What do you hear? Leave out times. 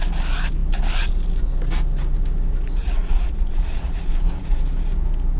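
Graphite pencil scratching across drawing paper in many short, irregular sketching strokes, over a steady low hum.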